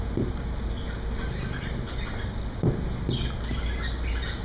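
Tennis balls landing and bouncing on carpet with dull thumps: a light one just after the start, then near three seconds a thump followed half a second later by a smaller bounce.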